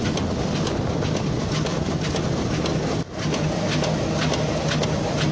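Industrial machine running: a steady low hum with sharp, regular clicks about three times a second. The sound cuts out briefly about three seconds in.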